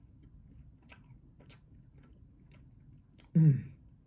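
A person biting into and chewing a toasted cheese toastie, with faint scattered crunches and mouth clicks. About three and a half seconds in comes a short, louder vocal sound that drops in pitch.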